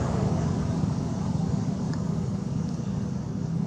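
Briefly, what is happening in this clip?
Steady low rumbling noise with a few faint ticks.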